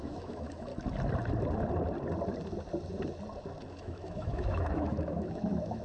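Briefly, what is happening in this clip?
Scuba divers breathing through their regulators underwater.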